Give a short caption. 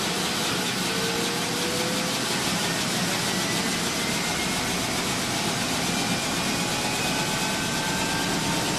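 Helicopter engine and rotor running on the ground before take-off, heard from inside the cabin.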